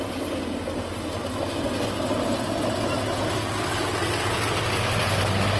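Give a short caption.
Dump truck engine running steadily over road noise.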